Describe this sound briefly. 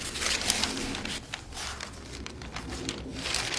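Paper pages rustling and crinkling as a sheaf of papers is leafed through by hand, in a run of short, quiet rustles.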